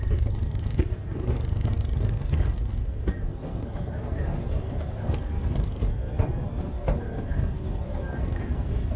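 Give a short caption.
Train cars rolling past on narrow-gauge track.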